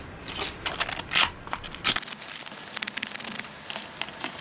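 Small piece of sandpaper scraped in short, irregular scratchy strokes over a miniature's base and the underside of a piece of slate, roughening both surfaces so the glue will grip.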